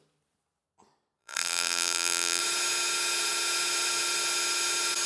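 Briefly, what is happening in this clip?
Rotary hammer drill run in plain drill mode, with no hammering, boring into ceramic wall tile.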